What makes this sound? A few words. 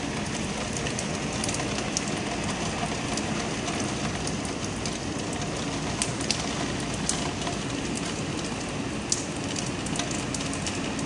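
rain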